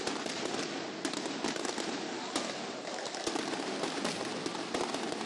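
Aerial fireworks display: a rapid, irregular series of bangs and crackles from bursting shells, many a second, over a continuous din.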